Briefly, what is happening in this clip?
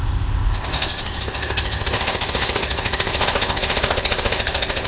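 Bobcat E32 mini excavator's engine running steadily.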